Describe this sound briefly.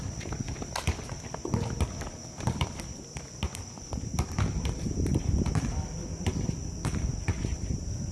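A basketball bouncing and players' running footsteps on a hard outdoor court: a string of sharp, irregular thuds. A steady high-pitched tone runs underneath.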